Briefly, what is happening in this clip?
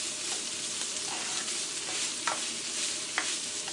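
Ground meat sizzling as it browns in a non-stick frying pan, with its liquid cooked off. A plastic spatula stirs and scrapes through it, making scattered clicks over the steady frying hiss.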